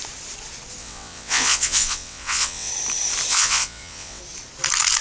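Plastic Rubik's Cube being twisted by hand: short bursts of rapid clicking and scraping as the layers turn, in several separate turns, the last and longest about four and a half seconds in.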